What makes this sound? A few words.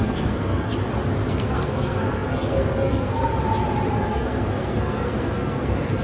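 bird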